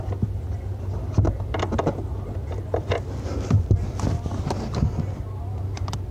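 Irregular clicks and light knocks of hands handling plastic and metal parts under a car's dashboard around the accelerator pedal assembly, over a steady low hum.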